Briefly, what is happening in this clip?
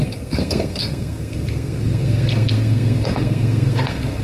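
Light taps and clicks of a cat moving among plastic tubs of dry cat food.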